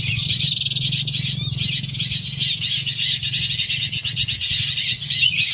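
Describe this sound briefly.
Dense, continuous high-pitched twittering of small birds.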